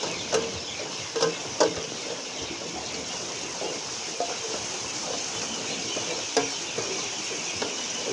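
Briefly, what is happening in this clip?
Persian wheel at a well, its chain of metal buckets tipping water into a trough. The water splashes steadily, with irregular knocks and clanks from the turning buckets and wheel.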